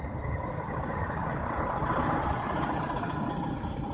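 Vehicle noise heard from inside a car driving slowly, a steady rumble with a hiss that swells about halfway through and then fades.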